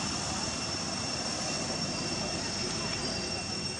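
Steady outdoor background noise: a low, even rumble with a thin, steady high-pitched whine held above it. No distinct calls or knocks stand out.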